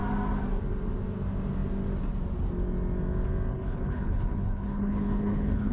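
Engine of an automatic Toyota 86 (2.0-litre flat-four) running hard at track speed, heard from inside the cabin. Its note climbs in the first second, then holds fairly steady, dipping slightly about three seconds in.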